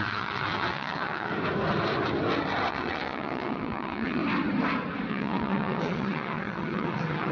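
The Screamin' Sasquatch, a jet-boosted Waco biplane, climbs steeply overhead. Its engines make a loud, rushing roar with no clear pitch, wavering in level as the aircraft climbs.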